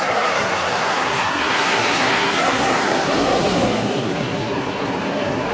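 Four F/A-18 fighter jets flying low overhead in formation: a loud jet roar that swells to a peak about three and a half seconds in and drops in pitch as they pass.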